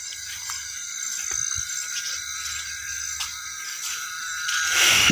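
Steady chorus of night insects, several high-pitched trills with a pulsing texture, and a louder rustling swish about five seconds in.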